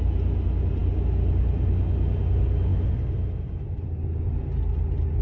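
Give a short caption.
Tractor-trailer's diesel engine running steadily under way, heard from inside the cab as a deep rumble with road noise.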